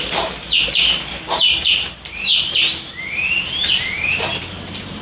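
A bird chirping over and over: short high notes that sweep downward, mostly in pairs, with a couple of rising notes about three seconds in.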